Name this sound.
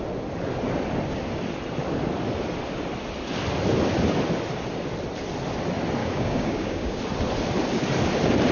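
water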